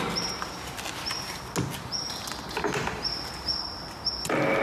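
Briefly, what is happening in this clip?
Donau DR 28 Z radial drilling machine: sharp clicks and clunks as its levers are worked.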